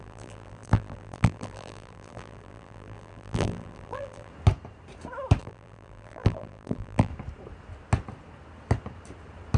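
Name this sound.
basketball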